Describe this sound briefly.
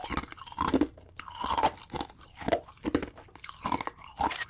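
Loud, close-up crunchy chewing and biting.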